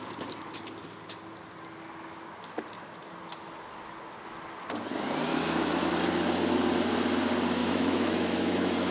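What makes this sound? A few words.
lawn mower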